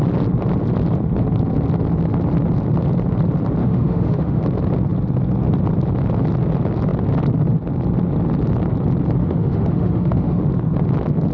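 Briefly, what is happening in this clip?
Aprilia RS660's parallel-twin engine through a Mivv Delta Race exhaust, running at road speed.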